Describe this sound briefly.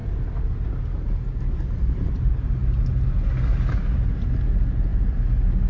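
Car driving slowly, heard from inside the cabin: a steady low engine and road rumble.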